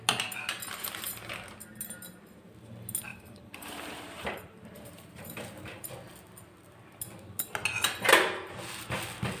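Metal spoon scraping and clinking against an iron tawa while ghee is spread on the griddle and over a slice of bread, with scattered clicks and a louder cluster of scrapes about seven and a half seconds in.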